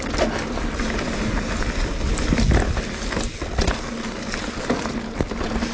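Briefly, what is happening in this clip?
Trek Fuel EX 8 full-suspension mountain bike ridden along a dirt trail: tyres rumbling over the ground, with frequent knocks and rattles over bumps and wind on the microphone. A steady buzz runs underneath.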